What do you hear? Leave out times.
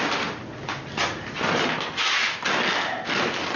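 Irregular rustling and crinkling of bags being handled: a large plastic bag of wood shavings.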